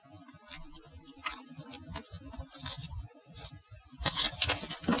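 Soft paper handling of a kit's instruction manual: faint scattered taps and rustles, then a louder rustle of paper from about four seconds in as the booklet is opened.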